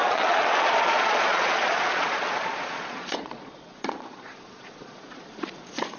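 Crowd applause and cheering that fades out over about three seconds, then the sharp cracks of rackets striking a tennis ball in a baseline rally, about four clear hits roughly a second apart, with fainter ball bounces between them.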